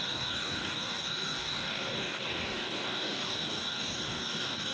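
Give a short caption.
Steady road traffic noise inside a concrete underpass, with motorcycles and vans driving through.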